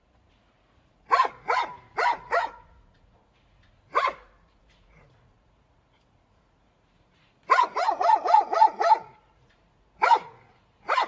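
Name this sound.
dog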